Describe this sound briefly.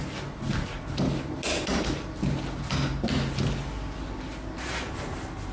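Bread dough being kneaded and rounded by hand on a wooden tabletop.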